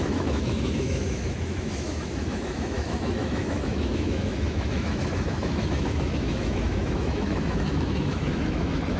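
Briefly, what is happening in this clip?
Norfolk Southern mixed freight train rolling past close by: a steady rumble of boxcar, covered-hopper and tank-car wheels on the rails.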